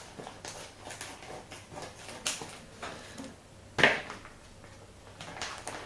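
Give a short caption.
Kitchen handling noises from food preparation.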